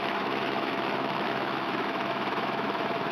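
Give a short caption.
Eurocopter AS350 B2 helicopter's single turboshaft engine and main rotor running, a steady turbine whine over rotor noise.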